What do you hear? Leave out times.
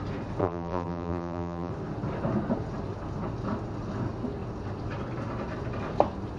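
Knife with an M390 steel blade cutting meat and potatoes on a plastic cutting board: irregular sharp knocks of the blade striking the board, over a steady background hum.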